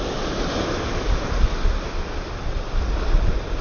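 Rough sea surf washing steadily, with wind buffeting the microphone in low rumbles.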